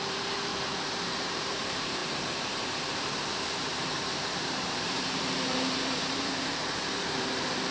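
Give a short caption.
Sany truck cranes' diesel engines running steadily, with a hum whose tones come and go as the cranes work the lift.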